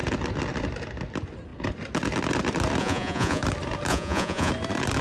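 Fireworks display: aerial shells bursting in quick succession with bangs and crackling, coming thick and fast from about two seconds in.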